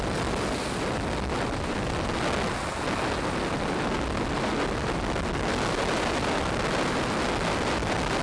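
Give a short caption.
Loud wind buffeting on a helmet camera's microphone while riding a sport motorcycle at speed, with the bike's running noise underneath.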